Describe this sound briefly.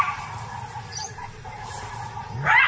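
Side-striped jackal giving alarm barks.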